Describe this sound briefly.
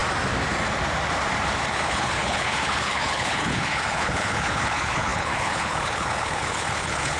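Heavy truck engine running steadily, a rumble with a hiss over it, its low pitch shifting a little.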